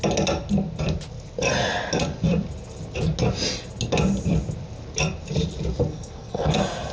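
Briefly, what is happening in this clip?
Adjustable wrench clicking and clinking against the metal nut of a braided toilet supply line as it is tightened onto the angle shutoff valve, in short irregular taps. A couple of short grunts are mixed in.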